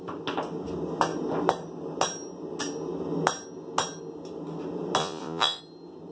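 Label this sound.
hammer on anvil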